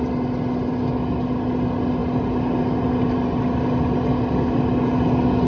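Pit Boss Pro smoker humming steadily as it runs through its shutdown cycle.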